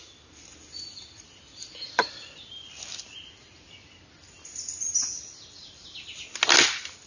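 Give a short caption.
A blade chopping into wood.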